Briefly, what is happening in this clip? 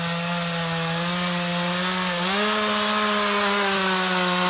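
Two-stroke chainsaw cutting up tree trunks and branches, its engine pitch dipping and climbing again and again as the chain bites into the wood.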